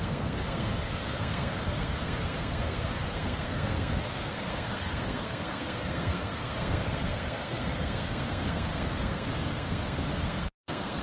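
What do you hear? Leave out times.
Nugget Falls, a glacier-meltwater waterfall, crashing down rocky tiers.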